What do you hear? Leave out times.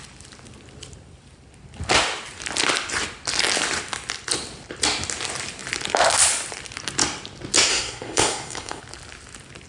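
Glossy slime mixed with small beads being kneaded, pressed and stretched by hand.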